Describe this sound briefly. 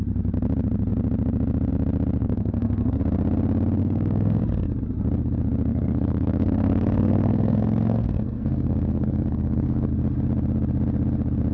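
Triumph Scrambler 1200 XC's 1200 cc parallel-twin engine running under way at city speed.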